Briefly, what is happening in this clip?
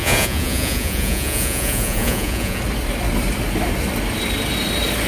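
Van engine and road noise heard from inside the cabin while driving: a steady low drone, broken now and then by short knocks and rattles.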